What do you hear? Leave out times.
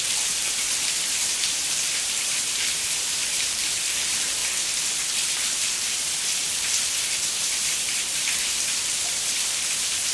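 Heavy rain falling steadily: a dense, even hiss of countless drops striking a surface, with no thunder.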